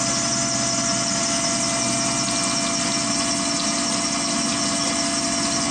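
Tormach 770 CNC mill's spindle running and an end mill cutting a Glock 26 Gen 5's steel slide under flood coolant: a steady machine whine over hiss.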